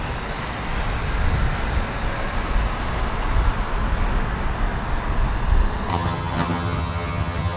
Soundscapes > Urban
sounds of a slightly busy London neighborhood. Unprocessed sound, captured with a Zoom H6